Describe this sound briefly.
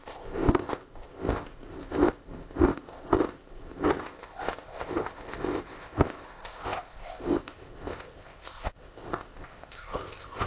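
Close-up chewing of a mouthful of frozen ice shavings: a quick, steady run of crunches, with the odd spoon scrape.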